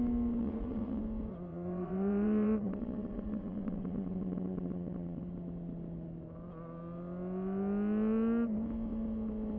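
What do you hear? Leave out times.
2004 Honda CBR600RR inline-four with a LeoVince slip-on muffler and no catalytic converter.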